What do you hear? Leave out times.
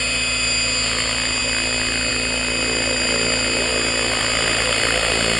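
Align T-Rex 600 radio-controlled helicopter running with its rotors spinning at speed.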